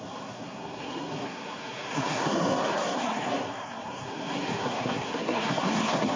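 Small waves breaking and washing up a pebble beach, the surf swelling louder twice.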